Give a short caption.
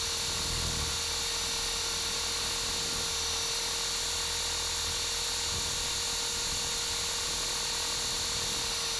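Electric motor and propeller whine of a small RC aircraft in hover, picked up close by its onboard camera's microphone. It is a loud, steady whine whose pitch holds nearly constant.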